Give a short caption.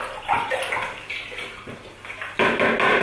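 Water sloshing and splashing in a plastic bucket as hands and a container are dipped in.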